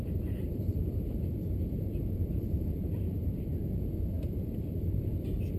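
Steady low rumble of engine and airflow noise inside the cabin of an Airbus A380-861 climbing out just after takeoff, its Engine Alliance GP7270 turbofans at climb power.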